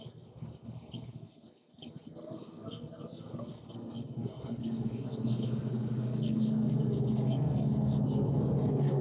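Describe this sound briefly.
An engine approaching.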